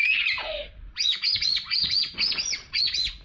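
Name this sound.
bird chirp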